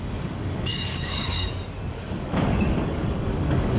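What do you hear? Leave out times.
Empty auto-rack freight cars of a long train rolling past, a steady rumble and clatter of wheels on rail.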